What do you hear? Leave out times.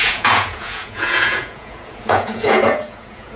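Kitchen utensils clinking and scraping: cups, a tea strainer and a steel saucepan on a gas stove being handled, in a string of separate knocks.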